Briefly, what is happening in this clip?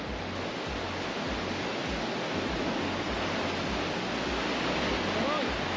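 River water rushing through a narrow limestone gorge, a steady roar of water noise.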